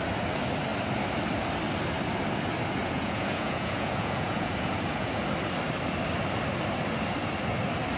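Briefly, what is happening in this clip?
Mountain waterfall pouring down a granite chute into a rocky pool: a steady, unbroken rush of falling water.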